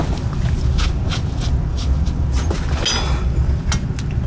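Scattered light clicks and knocks of suspension parts and tools being handled while a shock absorber and coil spring are fitted, with one sharper clack about three seconds in, over a low steady hum.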